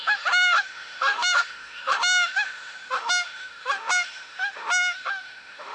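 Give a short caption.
A flock of geese honking.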